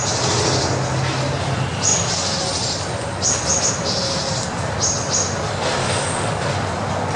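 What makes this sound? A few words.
chirps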